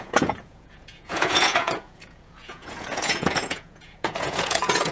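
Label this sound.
glass bottles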